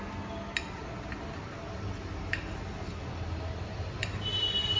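A few light, sharp clicks of a knife against a glass plate as a stuffed semolina pancake is cut open, over a steady low hum. A steady high tone starts near the end.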